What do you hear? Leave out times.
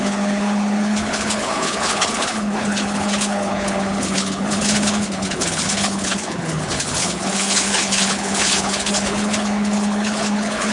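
Nissan Primera group F rally car's engine held at high revs from inside the cabin, its pitch dipping briefly several times as the driver lifts and shifts. Gravel hisses and rattles against the underbody throughout.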